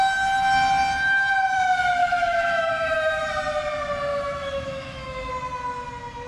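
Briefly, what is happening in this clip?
Federal Signal 2001-SRNB electromechanical rotating siren sounding the attack signal.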